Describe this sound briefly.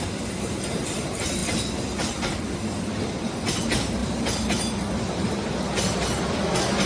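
A diesel-hauled passenger train passes close by, with engine rumble and steel wheels rolling and clicking over the rail joints.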